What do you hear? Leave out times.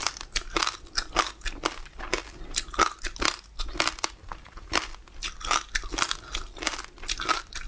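Close-miked crunching and chewing of frozen passion fruit pulp with its seeds, mixed with buckwheat and black seeds: many crisp crunches in quick succession.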